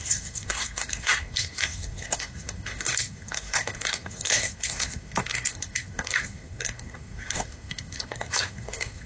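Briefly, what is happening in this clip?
BlackBerry Q10's plastic and metal housing parts clicking and scraping as the phone is handled and pried apart with the fingers and a thin pry tool: irregular sharp clicks.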